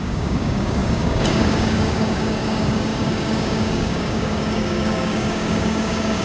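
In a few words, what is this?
wind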